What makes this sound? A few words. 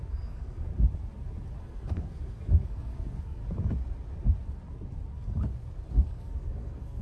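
windscreen wiper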